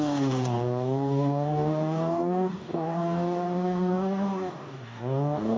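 Rally car engines running at high revs. The pitch climbs steadily through a gear, dips briefly about halfway, then falls away before another car's engine rises in near the end.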